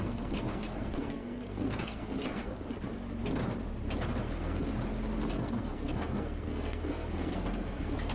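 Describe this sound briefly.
Lifted pickup truck crawling over rock at low speed: its engine runs steadily under load while rocks crunch and crack repeatedly under the tyres.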